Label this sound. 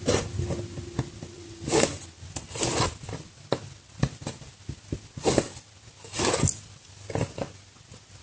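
thread through fabric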